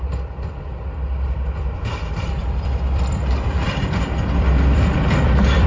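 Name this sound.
diesel train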